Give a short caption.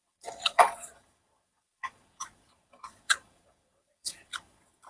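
Close-miked chewing and mouth smacking while eating by hand.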